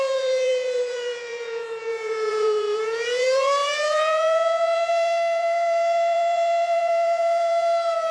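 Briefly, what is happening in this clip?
Federal Signal RSH-10 Thunderbeam rotating electromechanical siren sounding an attack signal. It winds up from standstill to a steady high wail.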